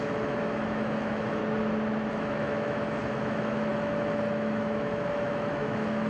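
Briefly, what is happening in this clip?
High-speed electric train moving slowly through a maintenance depot: a steady hum and whir with a couple of held tones, one of them pulsing on and off.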